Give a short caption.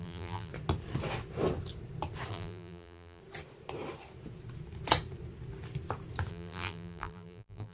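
A large batch of grey slime with sand in it, squeezed and kneaded by hand in a bowl: irregular sticky clicks, squelches and pops as it folds and stretches.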